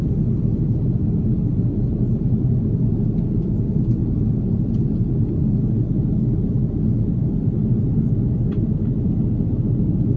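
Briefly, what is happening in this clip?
Steady low rumble of an Airbus A330neo cabin in flight, from its Rolls-Royce Trent 7000 engines and the airflow over the fuselage, heard through the cabin window.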